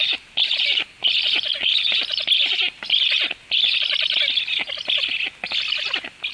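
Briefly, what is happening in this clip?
Black stork chicks begging for food.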